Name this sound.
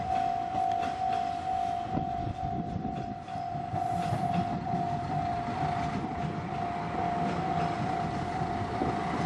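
level crossing bell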